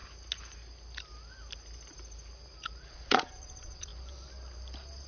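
A cleaver cutting cashew apples: several light sharp clicks and one louder chop about two-thirds of the way through, over steady high-pitched insect chirring.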